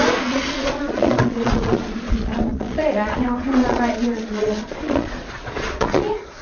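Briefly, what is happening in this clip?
Voices talking, with scrapes and knocks from cavers moving through a narrow rock passage.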